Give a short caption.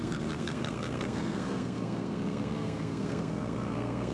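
Several motorcycle engines running together at a steady idle, loud enough to drown out a voice.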